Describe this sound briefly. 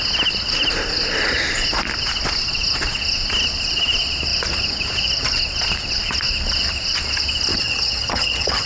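A steady, high-pitched, pulsing insect chorus, with irregular footsteps of someone walking on a dirt path.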